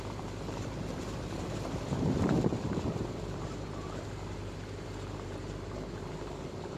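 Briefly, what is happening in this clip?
Motorcycle engine running steadily while riding, with wind noise over the microphone.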